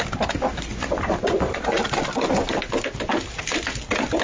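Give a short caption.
Dry feed poured from a plastic bowl into a hanging poultry feeder.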